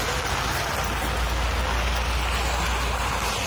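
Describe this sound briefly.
A 1980s Buick sedan's engine running with a low rumble as the car rolls slowly over gravel, with tyre noise.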